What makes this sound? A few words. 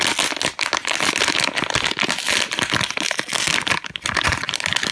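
plastic bag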